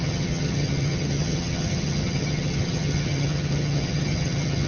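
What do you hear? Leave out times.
1996 bucket truck's engine running steadily.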